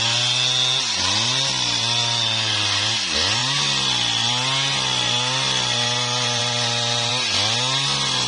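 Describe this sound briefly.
Large two-stroke chainsaw cutting into a hardwood mahogany trunk, running at high revs with its pitch sagging and recovering again and again as the chain bites and the load changes.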